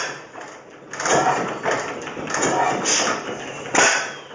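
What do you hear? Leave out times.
Circa-1896 6 HP Springfield overhead-cam stationary gas engine running, its exposed valve gear and mechanism clicking and clattering in a busy rhythm.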